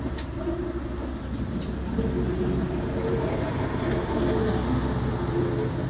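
Road traffic: a steady low engine rumble that grows louder about two seconds in, as a vehicle passes.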